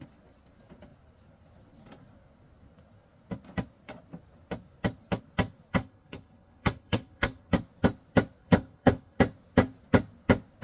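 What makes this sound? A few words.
hammer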